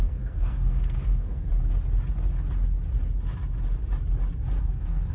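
Cabin noise of a Toyota 4x4 driving on a frozen, packed-snow forest road: a steady low rumble of engine and tyres, with scattered light clicks and creaks from the vehicle.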